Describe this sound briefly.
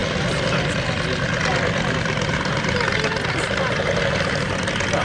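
Hobby stock race cars' engines idling and running slowly under a caution, a steady low engine drone with small shifts in pitch as cars move.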